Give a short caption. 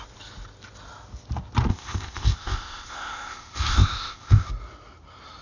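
Irregular knocks and thumps as a plastic septic tank riser lid is handled and pressed into place on its riser.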